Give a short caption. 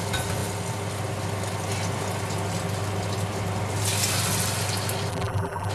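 Steady low appliance hum of a kitchen cooktop setup.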